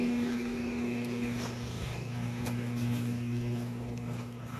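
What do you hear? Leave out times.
Swimming-pool pump's electric motor running with a steady hum.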